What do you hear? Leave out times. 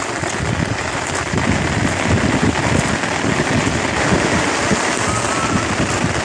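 Steady rain falling on a pond's surface and the grass around it, a dense even hiss with scattered low thuds.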